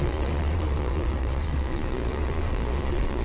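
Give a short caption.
Hira combine harvester's diesel engine running steadily with a low, continuous rumble.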